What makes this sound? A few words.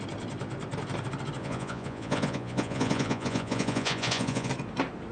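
ratchet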